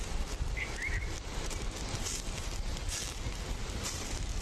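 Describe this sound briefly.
Wind buffeting the microphone, a steady rumble with gusts.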